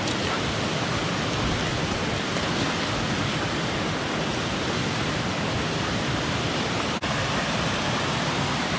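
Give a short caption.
Creek cascade: water spilling over rock ledges into a pool, a steady even rush.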